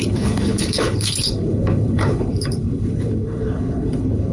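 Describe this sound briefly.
Footsteps and handling noise, with a few sharp clicks and taps spread through, as a hand goes to the black iron thumb latch of a wooden church door.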